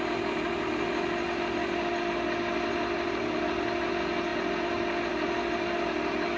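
LeBlond engine lathe running with its chuck spinning: a steady machine hum from the headstock gearing and drive, with several held tones throughout.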